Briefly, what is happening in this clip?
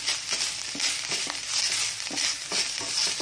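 Grated coconut sizzling steadily in hot ghee in a stainless steel pan, stirred with a wooden spatula that scrapes and taps against the pan many times.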